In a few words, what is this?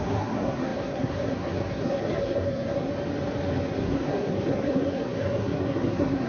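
freight train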